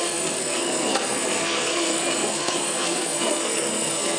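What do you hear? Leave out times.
Electric mixer running at a steady speed, whisking egg whites into stiff peaks.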